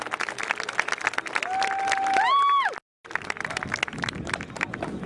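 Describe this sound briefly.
Crowd applauding and cheering, with dense hand clapping and shouting voices.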